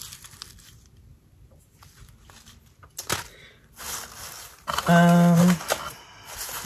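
Small packets of herbs rustling and clicking as they are handled, then a brief steady low hum about five seconds in.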